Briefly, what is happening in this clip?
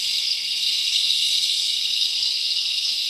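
A dense chorus of crickets: a steady high trilling, with a quicker series of short, higher chirps repeating on top through about the first two-thirds.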